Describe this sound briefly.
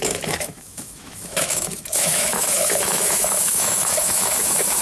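Silver coins poured out of a metal-clad casket into a wooden tray: a few separate clinks.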